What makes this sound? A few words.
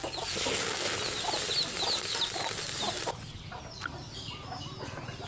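sizzling meat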